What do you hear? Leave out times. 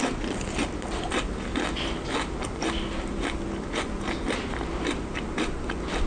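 Close-up crunching and chewing of a crispy, crumb-coated deep-fried shrimp donut.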